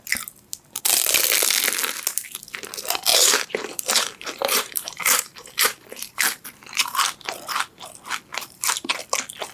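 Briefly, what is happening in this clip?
Close-miked eating.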